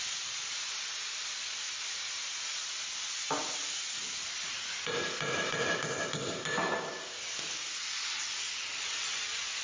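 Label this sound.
hammer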